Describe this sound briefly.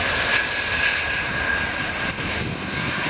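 Antonov An-225 Mriya's six D-18T turbofan engines on landing approach.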